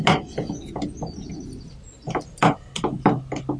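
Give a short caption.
Hand-work noise of a screw being backed out of a wooden block with a multitool's screwdriver: irregular sharp clicks and knocks of metal and wood on a workbench.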